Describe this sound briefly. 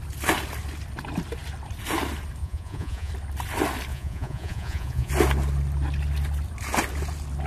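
Water being bailed out of a muddy pool with a plastic bucket.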